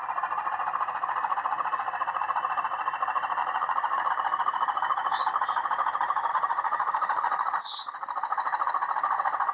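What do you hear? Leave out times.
Bachmann Class 20 model locomotive's sound decoder playing the Class 20 diesel engine sound through its stock speaker, which sounds thin and tinny, as the loco is run. A faint whine climbs slowly in pitch.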